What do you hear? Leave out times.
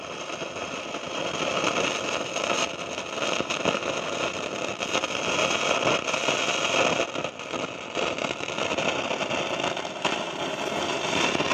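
A 1960s GE hybrid tube-and-transistor AM/FM table radio giving out steady static through its speakers, with frequent crackles and pops and hardly any station coming through: the set is faulty and barely receiving.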